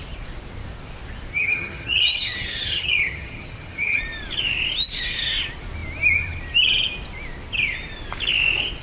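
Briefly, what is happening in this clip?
A bird of prey, which the speaker calls an eagle, calling from a treetop.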